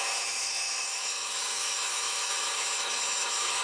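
Vertical bandsaw cutting a thin 20 gauge steel sheet along a curved line: a steady high hiss with faint whining tones, easing slightly near the end as the cut finishes.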